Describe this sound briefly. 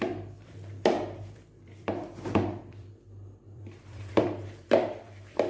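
Sticky yeast dough being kneaded by hand in a plastic bowl.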